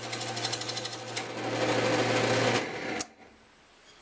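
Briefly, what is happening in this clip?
Belt-driven wood lathe running at its slowest speed, about 875 RPM, with a log blank turning on it.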